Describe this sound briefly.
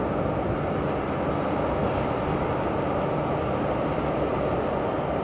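Heavy open-pit lignite-mine machinery and its conveyor belts running: a steady mechanical rumble with a few held humming tones on top.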